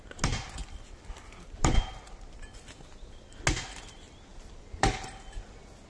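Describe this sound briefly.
Axe chopping into the trunk of a large pine tree.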